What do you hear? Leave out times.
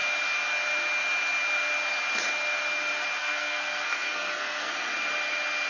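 High-speed CNC router spindle running with a steady whine and hiss as a fine carving bit cuts detail into a wooden chair leg.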